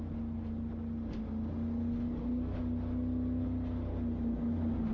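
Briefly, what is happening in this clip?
A motor running steadily with a strong hum over a rush of noise.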